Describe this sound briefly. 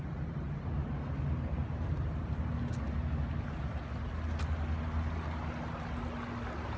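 Shallow stream running over rocks, a steady rushing babble of water with a low rumble underneath.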